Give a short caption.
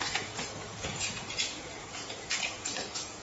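A deck of tarot cards being shuffled and handled by hand.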